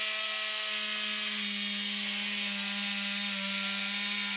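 Stihl petrol chainsaw held at full throttle while cutting through a log. Its engine note stays steady and high, then cuts off suddenly at the end.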